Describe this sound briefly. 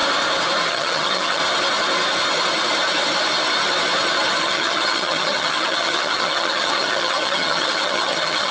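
A valve seat machine's spindle turning a milling cutter as it bores the counterbore for a valve seat insert into a 1967 Honda CB77 cylinder head.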